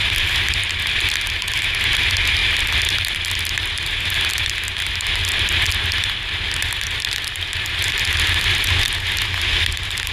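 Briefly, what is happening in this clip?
Heavy rain striking the GoPro camera as a dense crackling patter, over a steady low rumble from the moving scooter.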